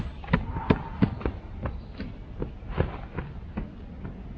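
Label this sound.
concrete stamping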